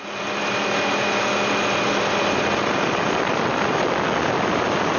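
Helicopter in flight, heard from the aircraft: a steady rushing engine and rotor noise that fades in at the start, with a faint steady whine in the first half.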